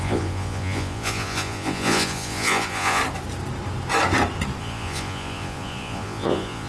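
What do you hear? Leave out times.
Light handling noises: irregular taps, clicks and faint rubbing as a steel bending bar and an aluminium trim tab sheet are nudged into position on a workbench.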